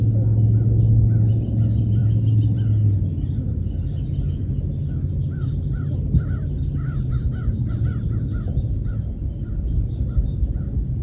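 Wild birds calling: two longer high calls about one and a half and three and a half seconds in, then a run of short repeated chirps, over a low steady rumble that fades out about two and a half seconds in.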